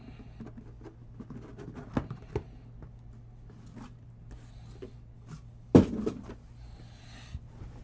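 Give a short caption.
Cardboard case of trading-card boxes being opened and unpacked: cardboard and tape tearing, with rustling and scraping as the boxes are handled.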